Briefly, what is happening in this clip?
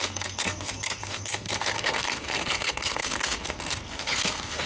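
A knife blade scraping the charred, burnt surface off a piece of fire-roasted salt fish, in quick repeated strokes.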